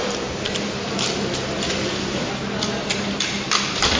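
Knife work on a tuna carcass: irregular sharp ticks and light scrapes as the blade meets bone and the cutting table, more frequent in the second half, over a steady low hum.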